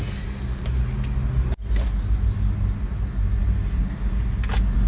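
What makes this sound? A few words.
plastic housing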